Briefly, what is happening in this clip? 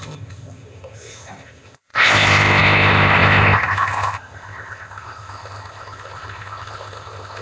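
JCB 3DX backhoe loader: a cab door shuts.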